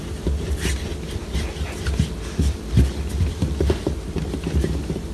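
Play-Doh being rolled into a thin rope under the fingers on a wooden tabletop: faint rubbing with soft, repeated low thuds and small clicks.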